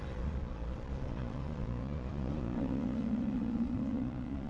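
Highway traffic passing: a steady rumble of cars and tyres. From about two seconds in, one vehicle's engine note stands out above it.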